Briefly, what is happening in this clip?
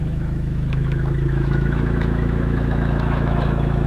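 Turbocharged Fiat Palio 1.0 Fire four-cylinder engine running steadily, heard from inside the cabin.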